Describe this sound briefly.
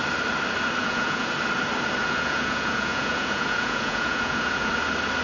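Cazeneuve HB500 geared-head centre lathe running steadily while turning a spinning workpiece, with a steady machine whine over an even mechanical hum.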